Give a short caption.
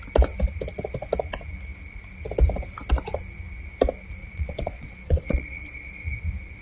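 Computer keyboard being typed on: an irregular run of key clicks, with a faint steady high-pitched whine underneath.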